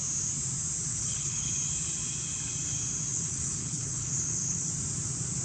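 Steady outdoor background noise: a low rumble like a running engine or traffic under a high hiss that swells and fades about every second and a half, with a faint thin whistle-like tone early on.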